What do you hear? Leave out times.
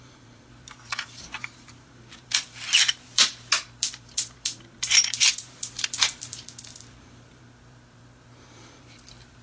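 Sharp metallic clicks and clacks of a cutaway Glock 19 pistol's slide and action being worked by hand, coming in small clusters.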